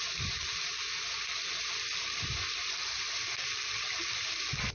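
Chopped onions and green chillies sizzling in hot oil in a pressure cooker, a steady hiss, with a few soft low thumps.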